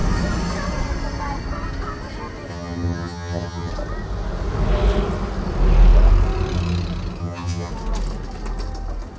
In the summer the cycle road surrounding Chuncheon is very well used. Some stretches of the course are elevated wooden paths that run over the water around a series of low cliffs.
Chuncheon, Gangwon-do, South Korea, 19 July 2015, 17:00